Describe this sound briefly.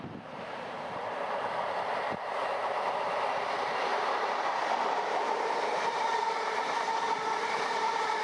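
East Coast InterCity 125 (HST) passing at speed on the through line.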